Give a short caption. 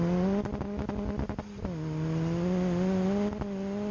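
Turbocharged Ford Zetec four-cylinder engine pulling hard, its exhaust exiting straight out the side. The engine note rises steadily.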